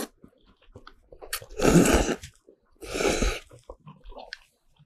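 A person slurping thick wheat noodles in beef broth: two loud, noisy slurps about a second apart, with a shorter one at the very start. Chewing and small clicks of chopsticks on the bowl come between them.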